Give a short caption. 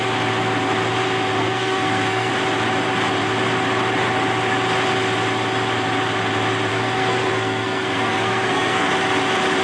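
Heavy land-clearing machinery running steadily at a distance, a constant engine drone with a steady hum.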